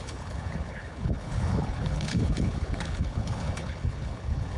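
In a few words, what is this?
off-road vehicle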